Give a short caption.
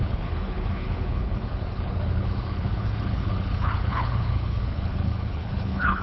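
Busy city street ambience: a steady low rumble of traffic with a held engine hum and wind on the microphone.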